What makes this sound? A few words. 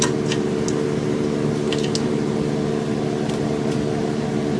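leaf spring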